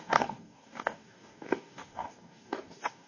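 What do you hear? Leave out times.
Slate pencils being bitten and chewed: a series of sharp, crisp crunches and snaps at irregular intervals, some in quick clusters, with quieter chewing between.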